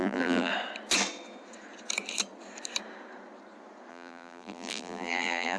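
Air rifle shot, a sharp crack about a second in, followed by several light mechanical clicks of the action being worked. Another single click comes near the end, along with a short noisy rustle.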